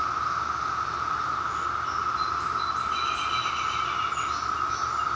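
Chorus of periodical cicadas: a steady, unbroken high drone, with a few faint higher chirps about halfway through.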